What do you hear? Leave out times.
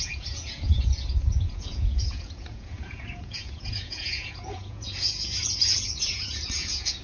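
A flock of European starlings, adults and juveniles, giving scratchy chattering and squawking calls in repeated bursts, with some wing flapping.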